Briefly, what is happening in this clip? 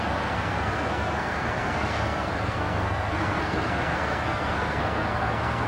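A steady low rumble of lorry diesel engines idling.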